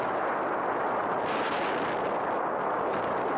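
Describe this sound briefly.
Steady rush of wind buffeting the microphone of a camera mounted on a radio-controlled model aircraft in flight, swelling briefly a few times.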